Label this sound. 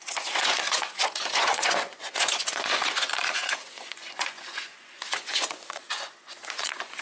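paper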